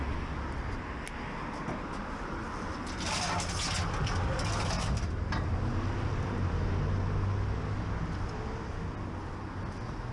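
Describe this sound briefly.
Road traffic going by on a busy street: a steady rumble that swells as vehicles pass.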